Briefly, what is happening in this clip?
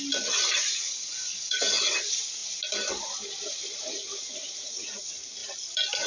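Steel spoon stirring minced meat and onions in a metal pot, scraping and clinking against the pot in several separate strokes over a steady sizzle of frying.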